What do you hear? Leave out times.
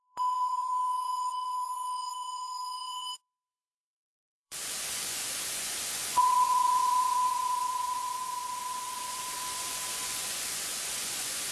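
A sine-wave ping from 16-bit dither test renders, amplified 80 dB, sounds several times, each strike fading away. The first ping has a buzzy ladder of overtones and no hiss, typical of 16-bit truncation without dither. The next three pings sound over a steady hiss of dither noise, and the last over a thin, high-pitched hiss of noise-shaped dither.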